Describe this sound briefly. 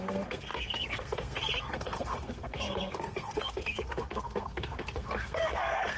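Muscovy ducklings peeping while they and chickens peck grain from a metal basin, with rapid tapping of beaks on the metal and occasional clucking.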